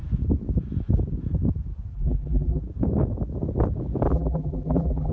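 Wind buffeting the microphone: a loud, uneven low rumble that swells and drops with the gusts.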